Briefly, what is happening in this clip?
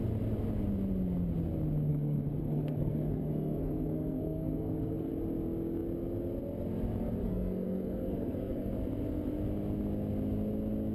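1990 Mazda MX-5's 1.6-litre four-cylinder engine heard from inside the cabin while lapping a race track.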